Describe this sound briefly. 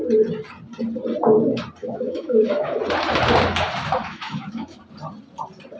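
A loft full of teddy pigeons cooing over and over in a small room.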